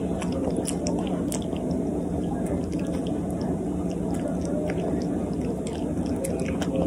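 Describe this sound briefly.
A Chihuahua chewing and licking soft wet food from a hand.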